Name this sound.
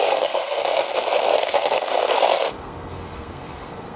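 static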